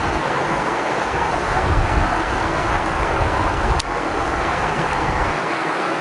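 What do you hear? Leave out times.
A creek's steady rush of flowing water, with a knife scraping and shaving the bark of a green willow stick close by.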